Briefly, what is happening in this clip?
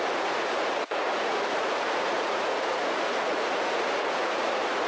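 Steady FM radio hiss from a handheld receiver tuned to the SO-50 amateur satellite downlink, heard between transmissions with no station talking.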